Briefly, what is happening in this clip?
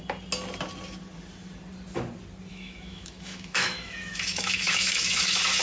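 A wooden spoon clicks and scrapes in an aluminium pot of hot ghee.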